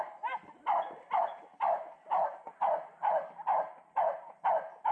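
A dog barking over and over at an even pace, about two barks a second, while waiting to be fed.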